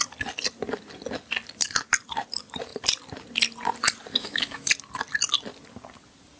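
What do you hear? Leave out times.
Close-up biting and chewing of a raw rabbit-ears (prickly pear) cactus pad.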